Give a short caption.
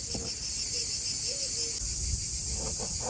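A steady chorus of crickets chirping, the loudest sound throughout.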